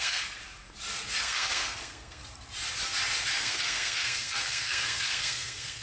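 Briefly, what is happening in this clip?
A blade rasping and scraping along a decorative cornice strip as it is cut, in repeated strokes.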